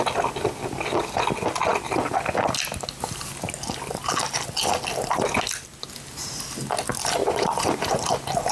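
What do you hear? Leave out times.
Close-miked chewing and biting of octopus skewers.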